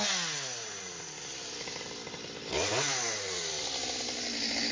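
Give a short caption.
Stihl MS 200 T top-handle two-stroke chainsaw revving to full throttle again and again to cut through small logs and branches.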